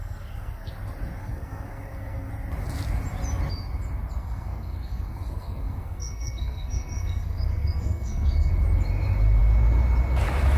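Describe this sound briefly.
Small birds chirping over a low rumble.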